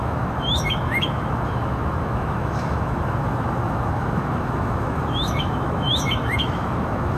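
Male northern cardinal singing: two short phrases of a few quick downslurred whistles, one right at the start and one about five and a half seconds in, over a steady low background rumble.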